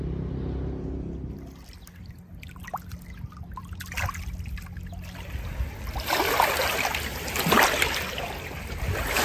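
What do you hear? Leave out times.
Shallow lake water lapping and washing over pebbles at the shoreline, in surges that swell and fall back.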